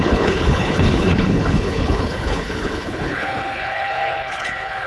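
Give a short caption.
A steam excursion train's passenger coaches roll past close by, wheels clicking steadily over the rail joints.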